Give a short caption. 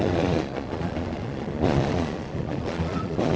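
Freight cars of a manifest train rolling past close by, boxcars and covered hoppers.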